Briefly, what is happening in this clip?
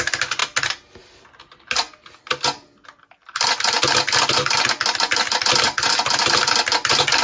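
Fast, continuous typing on an F77 Model F keyboard with buckling-spring keys.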